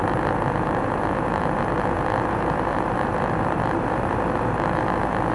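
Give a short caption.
Steady road and engine noise of a car driving, heard from inside the cabin.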